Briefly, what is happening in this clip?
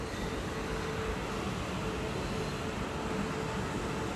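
South Western Railway Class 450 Desiro electric multiple unit running past along the platform, with steady wheel-on-rail noise and a steady whine over it.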